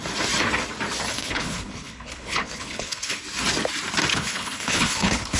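A large sheet of paper rustling and crackling as it is unfolded, folded and handled, with a few sharper crackles past the middle.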